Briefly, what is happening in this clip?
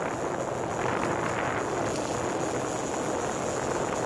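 Motorcycle engine running while riding at speed, mixed with wind rushing over the microphone.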